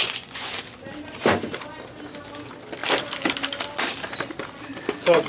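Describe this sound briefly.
Plastic wrapping on a trading card box crinkling and tearing in short, irregular bursts as the box is unwrapped by hand.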